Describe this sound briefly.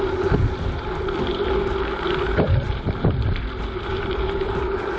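Bicycle tyres rolling over a gravel trail, with wind buffeting the microphone and a steady hum.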